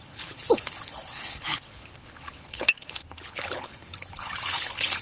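Splashing and rustling of water hyacinth and mud being handled in shallow water, with a few sharp snaps. Near the start come two short falling squeaks, the second of them the loudest sound.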